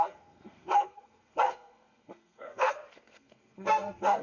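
Dogs barking at the walkers: single sharp barks about a second apart, then several in quick succession near the end.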